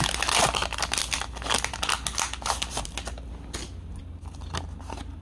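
A Pokémon trading-card booster pack's foil wrapper being torn open and crinkled in the hands: a dense run of crackles for about three seconds, then a few lighter ticks as the cards are slid out.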